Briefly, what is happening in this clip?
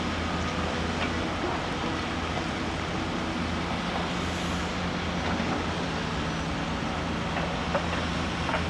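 Volvo EC210B excavator's diesel engine running steadily while the machine digs.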